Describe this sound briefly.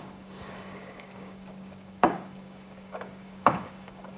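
Hand tool clicking and knocking against the Torx screws and plastic valve block as the vacuum solenoid block is unscrewed, in a few sharp irregular clicks over a faint steady hum.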